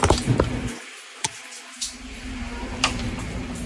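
A few light clicks and taps from plastic wire connectors and inverter-module housings being handled, the sharpest click about a third of a second in.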